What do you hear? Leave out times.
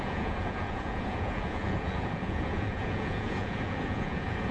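Kathgodam Shatabdi Express passenger coach running at speed along the track: a loud, steady rumble and rush of wheels on rail.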